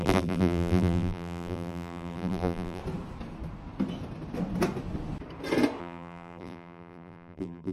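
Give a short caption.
Metal parts of a stove firebox clanking and scraping as a round slotted metal grate is fitted inside.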